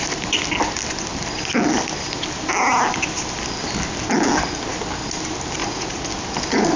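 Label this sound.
puppy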